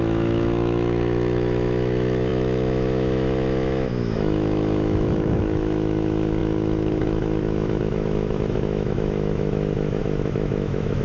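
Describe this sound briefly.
Small motorcycle engine under way at speed.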